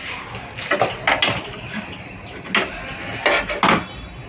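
Irregular sharp clicks and light knocks, six or so, from an inverter circuit board and small metal tools and parts being handled, with the loudest pair near the end.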